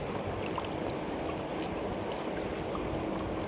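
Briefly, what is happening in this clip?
Wind buffeting the microphone and lake water washing against the bank.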